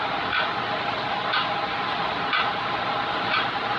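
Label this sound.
ticking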